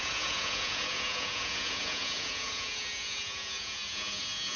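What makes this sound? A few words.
angle grinder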